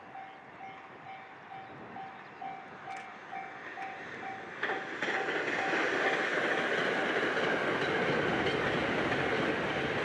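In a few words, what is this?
train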